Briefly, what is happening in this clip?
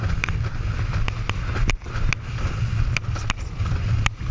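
Wind buffeting the microphone of a camera worn by a windsurfer planing at speed, with constant rumble and many sharp knocks and splashes as the board slaps over chop and spray hits the camera.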